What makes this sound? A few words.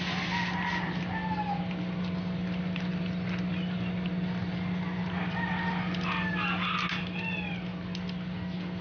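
animal calls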